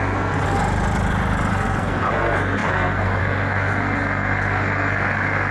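Diesel engine of a backhoe loader running steadily, rising briefly about half a second in, with a sharp knock about two and a half seconds in.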